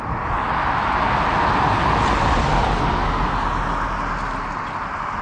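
A car driving past, its tyre and road noise swelling to a peak about halfway through and then fading away.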